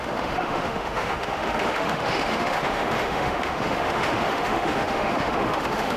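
Skis gliding and scraping over fresh snow while towed: a steady hiss with faint clicks now and then.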